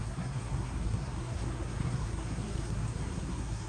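Summer insects chirping: a steady high buzz with a quick repeating pulse, over a steady low rumble.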